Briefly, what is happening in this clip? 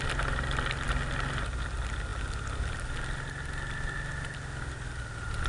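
Motorcycle engine running at low speed while riding over a rutted mud and snow track.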